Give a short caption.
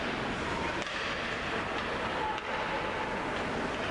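Indoor ice rink ambience during an ice hockey game: a steady noisy din.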